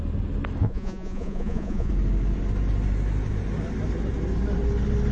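Car driving: a steady low rumble of engine and road noise with an even engine hum, and a brief click about half a second in.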